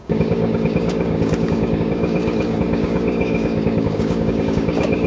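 Small two-stroke chainsaw engine idling steadily, cutting in abruptly about half a second in.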